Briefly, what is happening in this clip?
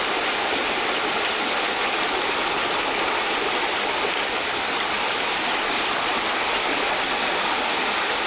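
Creek water babbling over rocks in a shallow riffle: a steady, even rushing.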